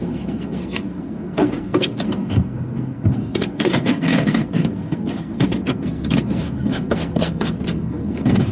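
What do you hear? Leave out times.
Clicks, taps and plastic crinkling as a plastic bottle and a packet of wet wipes are handled.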